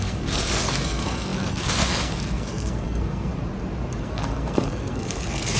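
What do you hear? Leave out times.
Thin plastic carrier bag rustling and crinkling as a drink can and a takeout box are pulled out of it, in several short bursts.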